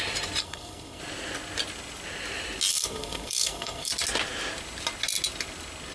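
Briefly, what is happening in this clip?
Ratchet spanner clicking in several short quick bursts as it tightens nuts on brass SMA bulkhead connectors in a copper plate, with a few lighter metal clinks of tools and parts before the ratcheting starts.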